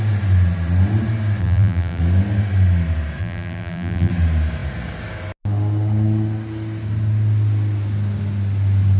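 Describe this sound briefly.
Toyota Corolla AE111's four-cylinder engine doing a full-throttle dyno pull.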